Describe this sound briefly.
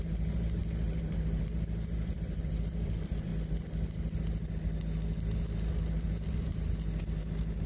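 Lincoln Pipeliner 200D engine-driven welder's diesel engine running steadily under load, with the sizzle of a stick-welding arc laying an uphill weave bead on pipe.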